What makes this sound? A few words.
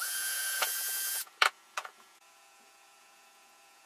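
power drill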